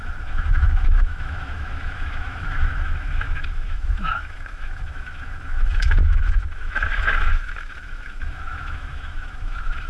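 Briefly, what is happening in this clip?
Mountain bike descending a dirt singletrack: wind buffeting the microphone and tyres rumbling over the trail, with a few sharp clicks and rattles from the bike.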